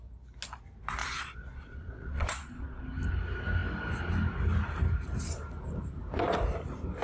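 Steel ruler being picked up, laid down and slid over a flat sheet while marking out, giving scattered sharp metallic clicks and short scrapes, the loudest clatter near six and a half seconds in.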